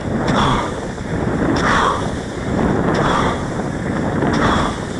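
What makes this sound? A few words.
skis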